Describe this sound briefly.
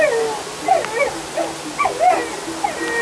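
Setter puppy whining.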